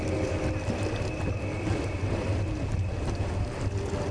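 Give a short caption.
Steady wind buffeting the microphone, a low, even rumble with a hiss above it.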